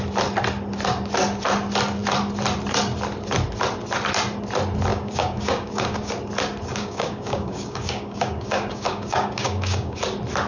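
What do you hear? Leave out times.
A tarot deck being hand-shuffled.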